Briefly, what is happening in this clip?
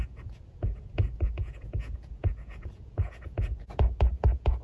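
Plastic stylus tip tapping and scratching across a tablet's glass screen while handwriting, a dense, irregular run of quick clicks and short strokes.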